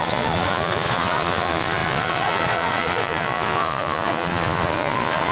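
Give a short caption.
Busy indoor volleyball tournament hall: a constant mix of many voices from players and spectators on the courts, with volleyball strikes and bounces and sneaker squeaks on the sport-court floor, echoing in the large hall.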